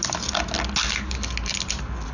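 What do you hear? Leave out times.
Household handling sounds.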